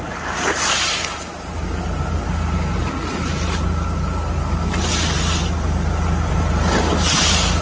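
A fishing boat's engine running under way, its low hum growing louder about two seconds in, with wind and passing washes of wave noise.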